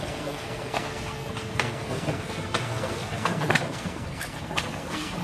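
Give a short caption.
Water running in a shallow rocky stream, with scattered clicks and knocks throughout.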